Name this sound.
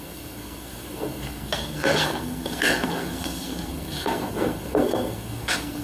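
spoon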